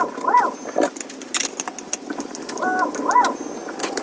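Handling noise of a screwdriver and a 3D-printed plastic motor mount: a sharp click at the start and another about a second in, with a few short squeaky chirps that rise and fall in pitch between them.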